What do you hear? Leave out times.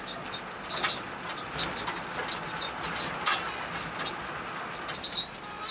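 Outdoor ambience: a steady background of distant traffic, with a few short sharp knocks.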